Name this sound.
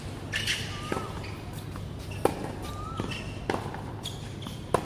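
tennis ball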